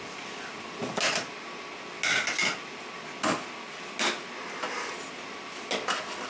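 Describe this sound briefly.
Toy pots, pans and utensils clattering against a child's play kitchen: a string of separate clanks and knocks.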